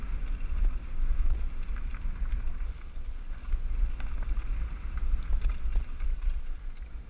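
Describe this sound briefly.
Wind buffeting a helmet-mounted camera's microphone over the rumble and rattle of a mountain bike riding down a dirt trail, with a few sharp knocks from bumps.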